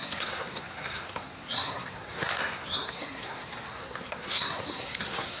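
Small waves lapping and clicking against the hulls of moored boats, with a high rising chirp that ends in a brief steady note, heard four times about a second and a half apart.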